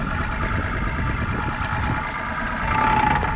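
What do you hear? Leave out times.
A boat motor running steadily, over a strong low rumble.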